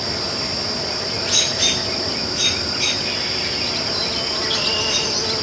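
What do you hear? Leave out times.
A steady high-pitched insect drone in the woods, with a few faint ticks.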